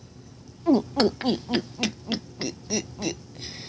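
A child's voice making a quick run of about ten short hooting calls, each falling in pitch.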